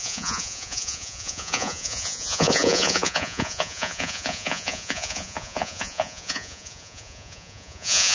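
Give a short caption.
Kitchen preparation sounds: scattered clicks and clatter of utensils.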